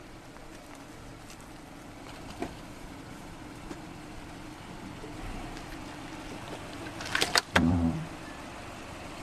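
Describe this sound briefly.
Subaru Forester's flat-four engine revving in repeated surges as the car works through a soft sand rut, its tyres digging and spinning. The car is bogging down with a front wheel sunk in the rut.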